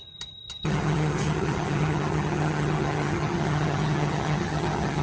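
Small dome bicycle bell on the handlebar rung with a quick run of about five strikes, ringing with a steady high tone. It cuts off about half a second in, and a steady low hum and room noise follow.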